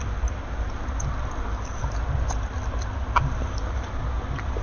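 Close-miked chewing of balado fish roe: soft wet mouth smacks and small clicks scattered irregularly, over a steady low rumble.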